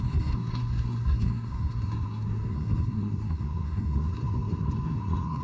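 2006 Honda S2000's 2.2-litre four-cylinder engine, stock exhaust, running at low revs around 3,000–3,600 rpm, heard from inside the cabin along with road noise. A thin steady whine runs alongside, and there are a couple of brief thumps, one shortly after the start and one about two and a half seconds in.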